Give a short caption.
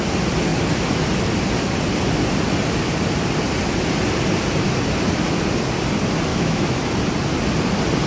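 Mountain stream torrent rushing and cascading over rocks through a narrow gorge.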